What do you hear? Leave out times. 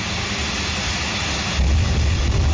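Jet truck's jet engine running with a steady hiss.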